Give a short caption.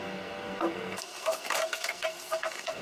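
A steady electrical hum.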